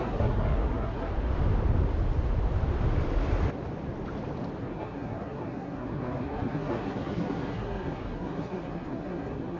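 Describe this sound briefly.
Ocean surf washing and breaking against the shore, with wind buffeting the microphone.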